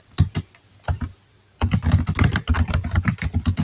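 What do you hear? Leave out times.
Typing on a computer keyboard: runs of quick keystrokes broken by several short pauses.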